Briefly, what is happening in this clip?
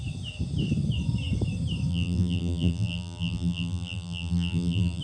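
Leaf katydid (the 'ciang ciang', belalang daun) calling at night.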